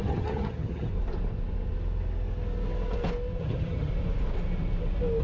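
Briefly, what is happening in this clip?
Skid steer engine running steadily under load while plowing snow, with a steady whine that dips briefly in pitch now and then, and scattered knocks and clanks.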